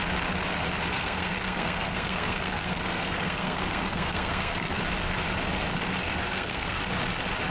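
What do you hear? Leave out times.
Rain on a moving car, over the steady drone of its engine and tyres on the road.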